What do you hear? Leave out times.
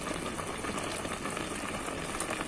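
Rice cooking in coconut milk in a stainless steel pot on a low flame: a steady bubbling hiss, with a few sharp clicks of a wooden spoon stirring against the pot.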